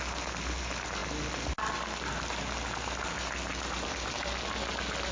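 Soda and soy sauce bubbling quietly around whole mud crabs in a pan, a soft steady crackle of many small pops, broken by a momentary dropout about one and a half seconds in.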